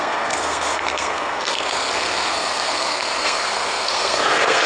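Fork-tailed flycatchers giving scattered short, sharp calls, over a steady background hiss that grows louder about four seconds in.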